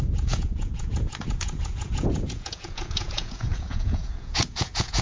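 Airsoft guns firing rapid strings of shots, sharp clicks several times a second, with a denser burst near the end, over a low rumble on the microphone.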